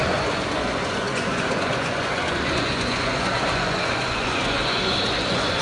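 Steady hall background noise with an H0 model steam locomotive and coal wagons running along the layout track.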